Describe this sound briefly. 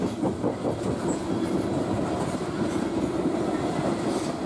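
Freight cars of a long mixed freight train rolling past: steady rumble and clatter of steel wheels on the rails.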